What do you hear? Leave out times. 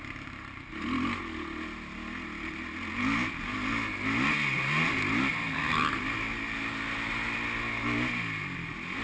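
Sport quad ATV's engine, ridden hard: it revs up and falls off again and again as the throttle is opened and closed.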